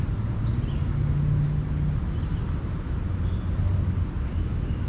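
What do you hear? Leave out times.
Woodland ambience.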